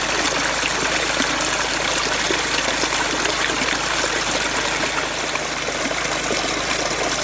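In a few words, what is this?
water trickle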